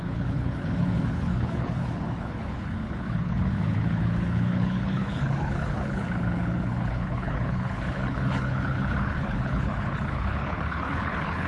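Motor vehicle engines idling and running close by in street traffic, a steady low rumble.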